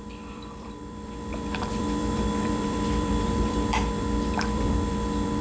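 A person drinking from a glass in gulps, the swallowing close to the microphone, with a few soft clicks.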